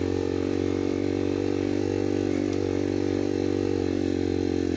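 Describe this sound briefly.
Motorcycle engine running.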